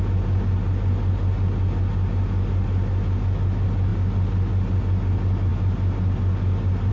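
Diesel truck engine idling: a steady low drone with an even pulsing, keeping up the air supply to the cab air bags while the levelling valve is adjusted.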